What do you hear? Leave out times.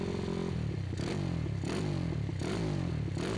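Single-cylinder four-stroke motorcycle engine fitted with a semi-touring, daily-use camshaft, running through an aftermarket slip-on muffler.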